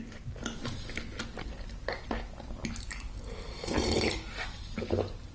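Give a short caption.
A person chewing food close to the microphone, with many small mouth clicks and a few louder, longer mouth noises.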